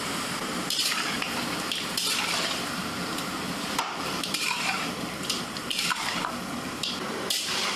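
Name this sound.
spatula and pan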